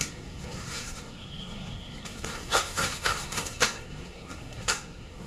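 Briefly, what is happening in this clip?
Sharp knife sawing back and forth through a butter-toasted grilled sandwich.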